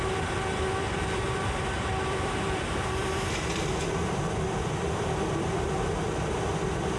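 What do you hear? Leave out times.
Steady low rumble of factory machinery with a faint steady hum.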